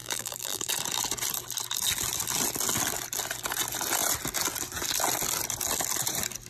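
Foil wrapper of a Collector's Choice baseball card pack being torn open and crinkled by hand: a dense crackling that dies away about six and a half seconds in.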